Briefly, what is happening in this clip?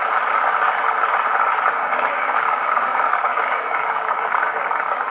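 Audience applause in an arena: steady, dense clapping.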